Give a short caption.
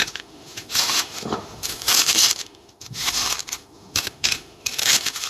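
Metal hand trowel digging into loose, stony garden soil close to the microphone.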